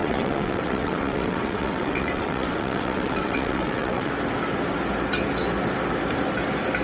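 Metal fork clinking and scraping against a plate while food is gathered onto it: a scattering of short, sharp clicks over a steady low hum.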